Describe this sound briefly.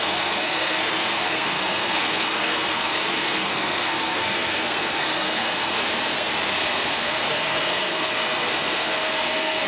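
Fourdrinier paper machine running steadily.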